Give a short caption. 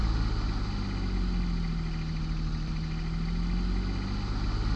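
An engine running steadily.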